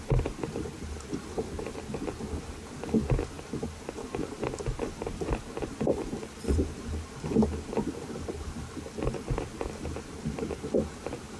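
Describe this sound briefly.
Water slapping and knocking against a fishing kayak's hull at sea, in irregular knocks and thumps.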